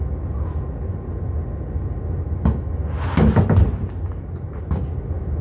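A steady low hum, with a sharp click about two and a half seconds in and a quick cluster of heavy thuds just before four seconds.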